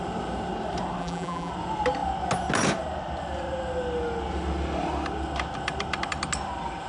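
Metal clinks and knocks of tools and parts on a stripped-down Suzuki Mehran engine block and crankshaft. The loudest is a ringing clank a little under three seconds in, followed by a quick run of light metallic ticks around six seconds. A steady hum in the background, with two slow falling whines.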